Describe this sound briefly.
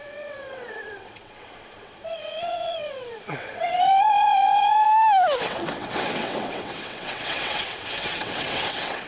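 Skis running and scraping over packed snow with a steady rushing noise of wind on the moving microphone, broken by several high-pitched yelled calls from the skiers.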